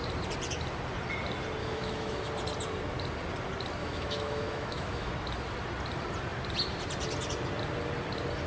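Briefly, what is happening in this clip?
Outdoor ambience.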